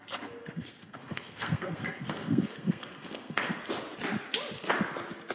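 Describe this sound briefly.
Irregular taps and knocks at an uneven pace, with faint voices in the background.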